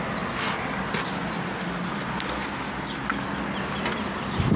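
A single sharp click at the very start as the Mitsubishi Dion's fuel filler door release lever is pulled, then a steady low background with a few faint ticks. Rumbling wind or handling noise on the microphone near the end.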